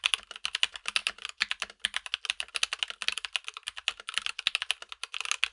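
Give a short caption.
Steady, fast typing on a Keychron K8 tenkeyless mechanical keyboard with linear switches, a dense run of key clacks. One stretch is on Everglide Aqua King V3 switches with clipped, lubed stabilizers and no silicone dampening. Another is on the stock Gateron Red switches with no mods.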